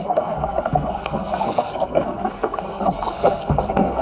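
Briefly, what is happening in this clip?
Water rushing and splashing along the hull of a Stealth 475 fishing ski being paddled at speed through choppy sea, with frequent short irregular splashes over a steady rush.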